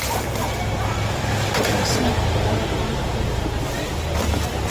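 Used sneakers being handled and dropped on a woven plastic sack: rustling plastic and a few sharp knocks of shoes landing, the loudest about two seconds in, over a steady low rumble.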